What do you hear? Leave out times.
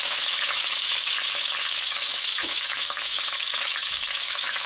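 Chicken thighs sizzling in hot oil in a stainless steel pot: a steady frying hiss with fine crackling and a few small knocks.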